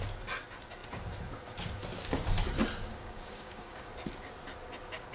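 A frightened miniature Australian Shepherd panting and whimpering, with a sharp high whimper less than half a second in, while she struggles against a grooming harness. Rustling bumps of her struggling come about one and a half to two and a half seconds in.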